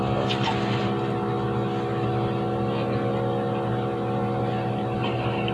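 A steady, faint electrical hum of several fixed tones, with a few soft clicks from a person chewing a shawarma wrap, about half a second in and again near the end.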